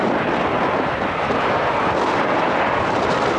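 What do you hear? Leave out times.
Boeing 737-800's CFM56-7B turbofan engines running at low taxi power, a steady jet roar.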